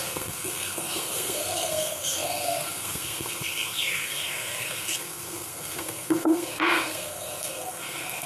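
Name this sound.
pots and pans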